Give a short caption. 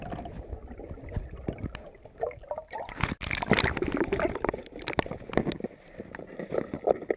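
A person jumping into deep spring water with a GoPro.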